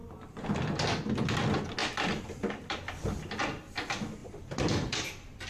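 A white cabinet's door and shelf being handled: a run of knocks and rattles, with a louder knock about four and a half seconds in.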